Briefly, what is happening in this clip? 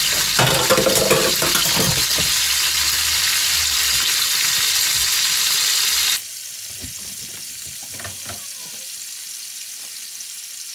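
Food frying in a pan, a steady high sizzle.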